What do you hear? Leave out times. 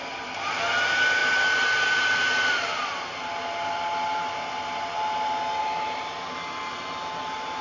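Remington handheld hair dryer running, its fan whine and airflow shifting as it is switched through its higher speed and heat settings.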